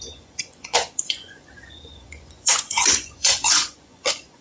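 Chewing a mouthful of strawberry cornflakes soaked in liquid drinking yogurt, in a cluster of short chewing sounds past the middle, with a single spoon click against the bowl about a second in.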